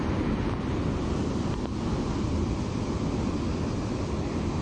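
Ocean surf breaking and washing over a rocky shore: a steady rushing noise, with wind rumbling on the microphone.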